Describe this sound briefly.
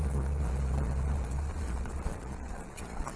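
A four-wheel drive's engine running steadily while driving on a rough dirt track.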